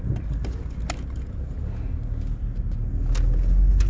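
Low rumble of a car heard from inside the cabin as it drives, growing louder toward the end, with two light clicks.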